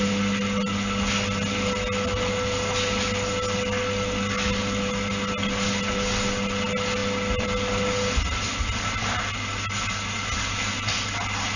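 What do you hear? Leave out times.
Indesit front-loading washing machine tumbling a wet load of towels in the wash: the drum motor runs steadily with a constant hum.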